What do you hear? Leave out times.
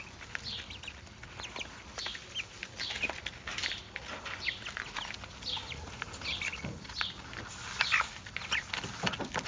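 Young white broiler-type chickens peeping as they feed.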